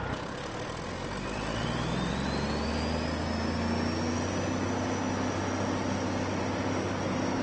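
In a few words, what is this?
diesel engine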